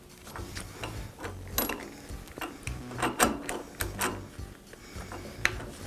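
Irregular metal clicks and clacks from a drill press's quill return coil spring housing as it is turned by hand with a screwdriver to add tension to the spring.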